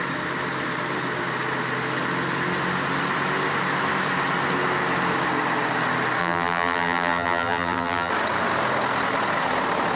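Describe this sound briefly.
Scania V8 diesel engine of a converted Steiger Cougar tractor running steadily as the tractor drives across a field, growing gradually louder as it approaches.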